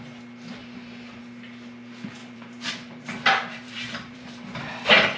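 Metal clanks and scrapes of a steel engine stand being worked onto a Chevy 350 small-block engine hanging from a shop crane: a few scattered knocks, the loudest near the end, over a steady low hum.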